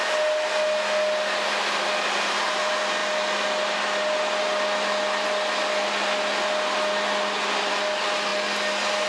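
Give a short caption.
Electric leaf blower running steadily at full speed, blowing air through a long foil-wrapped duct. It makes a constant high whine and a lower hum over the rush of air.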